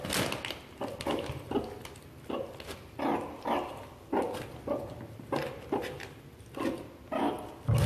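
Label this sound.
meerkat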